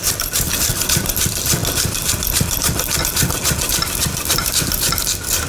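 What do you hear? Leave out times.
Chef's knife rapidly chopping green onions on a wooden cutting board.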